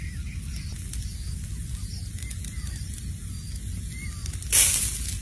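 Hot charcoal hissing sharply about five seconds in as butter and juices drip from a roasting whole chicken onto the embers, fading away within about a second, over a low steady rumble.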